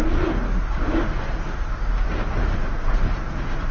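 Strong storm wind gusting and buffeting the microphone in a deep, steady rumble, with rain hissing behind it.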